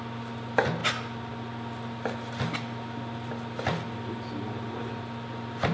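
Chef's knife slicing slab bacon into lardons, the blade knocking on the cutting board at irregular strokes about once a second, some seven times. A steady low hum runs underneath.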